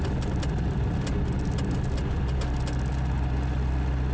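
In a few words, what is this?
aircraft engine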